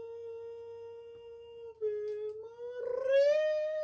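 A man's voice singing long held notes without words, like a wail: one steady note, a short break about two seconds in, then a new note that climbs and wavers, falling off near the end.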